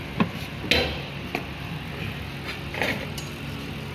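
Several short, unevenly spaced clicks and knocks from the stainless-steel lid and handle of a single-plate electric waffle baker being handled, over a steady low hum.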